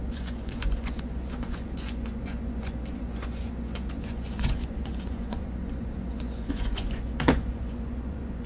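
Trading cards being handled in gloved hands: faint scattered clicks and rustles as cards are flipped and slid through a stack, with one sharper click about seven and a half seconds in, over a steady low hum.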